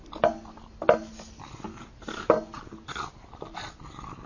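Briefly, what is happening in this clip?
A small dog with a long stick held crosswise in its mouth bumps the stick against the metal bars of a narrow gate.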